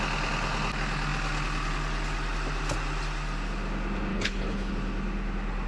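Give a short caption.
HEPCO HLB95B backhoe loader's diesel engine running steadily, heard from inside the cab.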